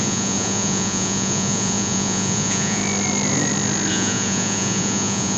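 Steady electrical hum with a high whine and hiss, the background noise of the recording with no other sound over it.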